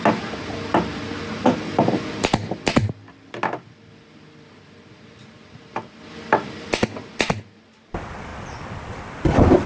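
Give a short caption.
Pneumatic brad nailer firing nails into the corners of a wooden strip frame: sharp single shots, one at a time, in small groups, about fifteen in all.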